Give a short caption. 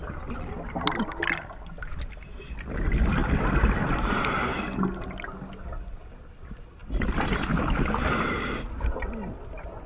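Scuba diver breathing through a regulator underwater: a hiss on each inhale and a rush of bubbling exhaust on each exhale.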